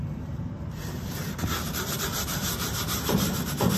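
Aluminium pizza peel scraping over a hot pizza stone as a pizza is turned and slid back into a grill-top pizza oven. It is a rapid rasping scrape that grows louder about one and a half seconds in.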